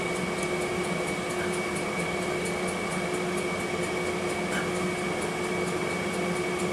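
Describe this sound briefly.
Steady hum of a running room appliance, with a constant low tone and a thin, steady high whine over a faint hiss.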